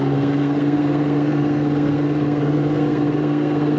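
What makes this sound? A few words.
motorcycle engine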